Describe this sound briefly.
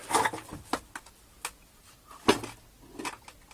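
Steel and cast-iron drill-grinder parts being handled and set down: scattered clanks, knocks and scraping.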